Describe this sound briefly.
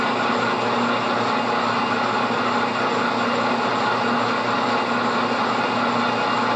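Milling machine spindle turning a boring head at about 90 RPM while it bores a piston's wrist pin boss: a steady machine hum with several steady whining tones.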